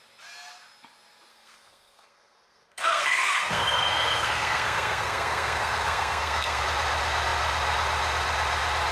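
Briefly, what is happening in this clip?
A few faint clicks.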